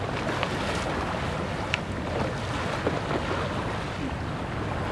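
Steady wind buffeting the microphone, with river water washing against the bank.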